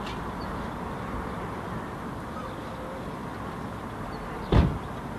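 Steady rumble of city traffic noise, broken about three-quarters of the way through by a single sudden loud thump.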